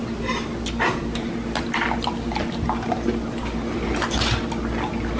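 A dog taking and eating an Oreo cookie: scattered small crunches, mouth smacks and clicks, over a steady low hum.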